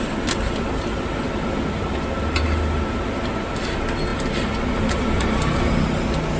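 A flat spatula working an egg paratha roll in a frying pan: a few light clicks and scrapes of the spatula against the pan, over a steady low hiss.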